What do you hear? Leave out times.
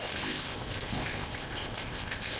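A small bristle brush scratching dirt off freshly picked chanterelle mushrooms, mixed with rustling and snapping of dry grass, moss and twigs as the gloved hand pulls mushrooms from the ground. The scratching and rustling come in irregular bursts with short lulls.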